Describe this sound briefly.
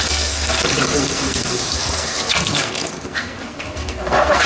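Water splashing and sloshing in a plastic basin as clothes are washed by hand.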